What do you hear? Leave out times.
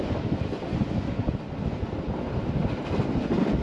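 Passenger train running at speed, about 110 km/h, heard from on board: its wheels clatter over the rail joints under a steady rushing noise.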